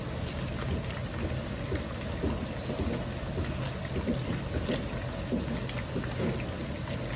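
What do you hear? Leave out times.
Chicken karaage deep-frying in a large wok of hot oil: the oil crackles and bubbles steadily, like rain. Now and then come sharp clicks of the metal ladle against the wok as the pieces are stirred.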